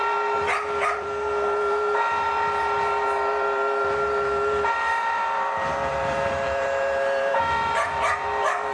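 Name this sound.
drone tones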